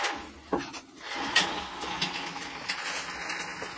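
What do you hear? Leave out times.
The steel carriage of a homemade swingblade sawmill being rolled along its steel rails, rattling and clanking.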